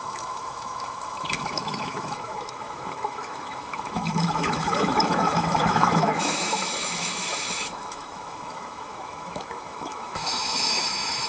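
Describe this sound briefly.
Scuba diver breathing through a regulator underwater: hissing inhalations alternating with louder bubbling exhalations, several breaths in a row.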